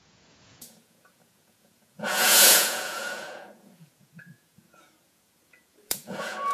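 Fuel vapour burning in a lidded glass jar, a 'jet engine in a jar': a loud rushing whoosh with a faint whistle about two seconds in, then a sharp pop and a second, shorter whoosh with a whistle about six seconds in.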